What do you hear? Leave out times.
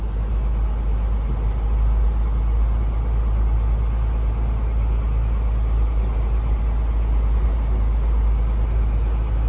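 In-cab running noise of a diesel box truck driving slowly.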